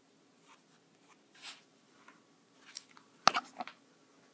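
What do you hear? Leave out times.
Fine-tipped ink pen scratching briefly on paper.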